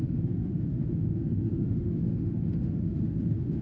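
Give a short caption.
Jet airliner cabin noise heard from a window seat: a steady low rumble of engines and airflow.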